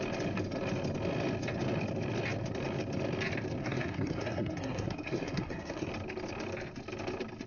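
Anchor chain being hauled up by hand, the metal links rattling and clanking over the bow roller and through a homemade stainless steel chain stopper in a fast run of clicks. It eases off near the end.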